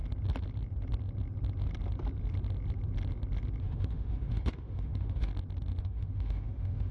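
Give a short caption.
Wind rushing over the microphone of a handlebar-mounted camera on a road bike at about 20 to 28 km/h, with steady tyre and road rumble.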